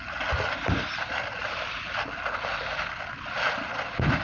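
Clear plastic bag rustling faintly as a hand works the dough bait inside it, with two short sharp clicks, one about a second in and one near the end.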